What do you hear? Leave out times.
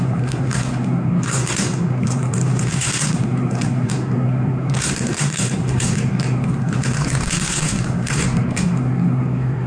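Plastic puzzle cube being solved by hand. Its layers are turned in quick spurts of clicking and clacking, separated by short pauses, over a steady low hum.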